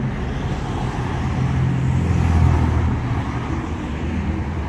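Street traffic: a car passing on the road, its engine hum and tyre noise swelling about one and a half to two and a half seconds in and then slowly fading.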